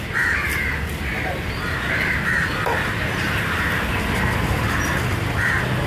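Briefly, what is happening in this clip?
Crows cawing repeatedly, in short harsh calls.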